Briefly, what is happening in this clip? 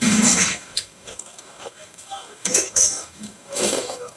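Soft, scattered eating sounds: fingers squishing and mixing watery panta bhat (rice soaked in water) in a steel bowl, with a few short clicks and one longer wet swish.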